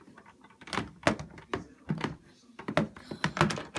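A stuck door rattling and knocking in its frame as it is tugged without opening: a string of thuds, two or three a second, the loudest a little over a second in and near the end.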